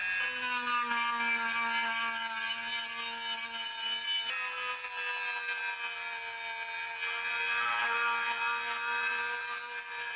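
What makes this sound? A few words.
rotary tool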